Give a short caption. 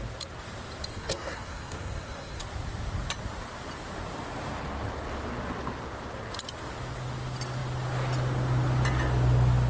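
Steady rush of water running out through a partly raised reservoir gate.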